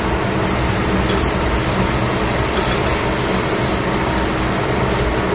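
Slices of beef sizzling in a stainless steel frying pan: a steady hiss with a few faint crackles, over a steady low hum.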